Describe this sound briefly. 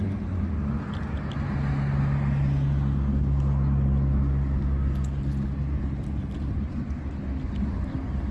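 A motor vehicle's low, steady engine hum with road noise.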